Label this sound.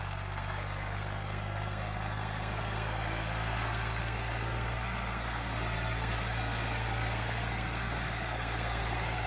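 tractor engine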